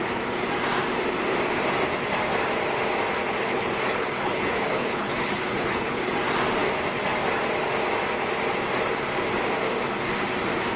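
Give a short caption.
Passenger train carriage running: a steady rumble and hum from the moving train, with occasional faint clacks from the wheels on the rails.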